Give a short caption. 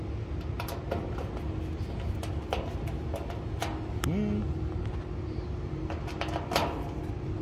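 Steady machinery hum with a low rumble from running rooftop HVAC equipment.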